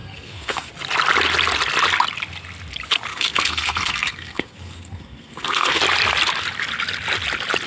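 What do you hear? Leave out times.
A hand splashing and swishing a silicone pop-it toy through shallow muddy paddy water, in three or four bouts of splashing. A few sharp clicks come between the bouts.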